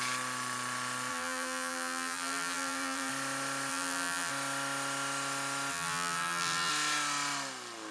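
Portable fire pump's engine revved up sharply to full throttle, holding a high steady pitch while it drives water through the attack hoses to the jets. About seven and a half seconds in it is throttled back and the pitch falls.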